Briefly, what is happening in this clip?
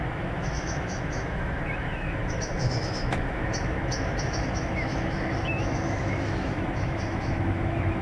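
Small birds calling: short, high chirps in quick runs, repeated many times, with a few lower twittering notes, over a faint steady background hiss.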